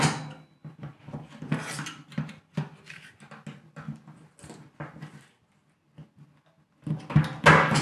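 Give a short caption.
Punch-down tool seating and trimming Cat6 conductors into the metal contacts of a keystone jack: a series of sharp snapping clacks.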